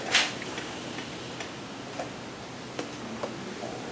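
Paper handled at a table: a short rustle near the start, then faint, irregular small ticks and taps in a quiet room.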